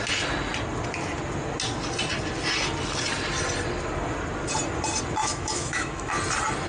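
A metal utensil scraping and clinking against a non-stick pan as a thick sweet mixture is scraped out onto a steel plate. There are a few scattered clicks at first, then a quick run of sharper metallic clinks from about four and a half seconds in.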